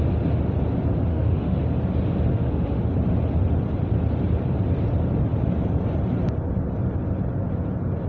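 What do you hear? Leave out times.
Car driving at highway speed, heard from inside the cabin: a steady drone of road and engine noise.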